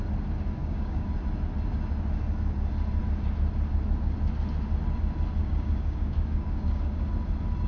Le Mesnil-sous-Jumièges, France - Le Mesnil-sous-Jumièges ferry
The ferry crossing the Seine river, from Yville-Sur-Seine to Le Mesnil-sous-Jumièges. It's charging cars. Unfortunately, it's raining a lot.
17 September 2016, 19:00